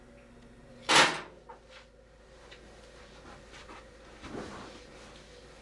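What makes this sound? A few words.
door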